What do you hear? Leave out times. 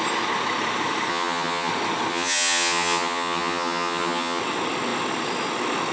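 Steady, continuous rumble and hiss of fire engines running at the scene.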